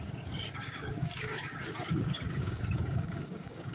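Motorcycle ridden slowly, its engine running with irregular rattling.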